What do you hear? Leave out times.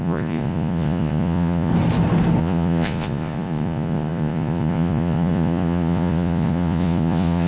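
Norfolk Southern train's GE diesel locomotives approaching, a steady low engine drone that grows gradually louder.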